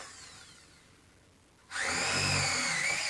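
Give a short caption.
Corded electric hand drill boring into a wooden window-frame joint in two runs with a short pause between them. Its high motor whine rises as each run starts and drops away as the drill stops.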